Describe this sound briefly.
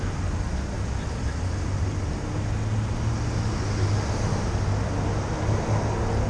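Steady low rumble of street traffic and road noise heard while riding a bicycle through city streets.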